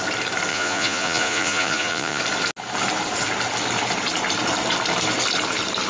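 Pot of country-chicken curry bubbling and sizzling on the stove as ground onion-tomato paste goes in: a steady hiss with fine crackles, cutting out for an instant a little over two seconds in.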